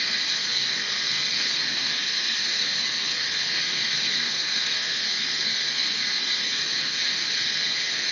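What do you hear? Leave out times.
Instant Pot pressure cooker venting steam through its release valve in a steady, even hiss during a quick release, as the pot depressurizes.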